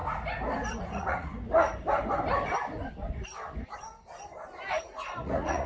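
Many dogs barking and yipping at once, calls overlapping, with a brief lull about halfway through.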